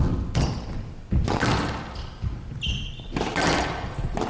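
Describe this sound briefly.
Squash rally on a glass show court.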